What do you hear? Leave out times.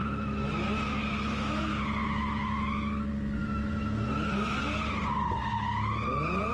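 Drift cars sliding: a wavering tyre squeal comes in several long stretches over repeated rising engine revs. Under it a car engine idles steadily close by.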